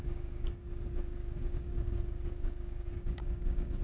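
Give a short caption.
A steady low rumble of background machinery with a constant hum, and a few faint mouse clicks scattered through it as tools are clicked and dragged.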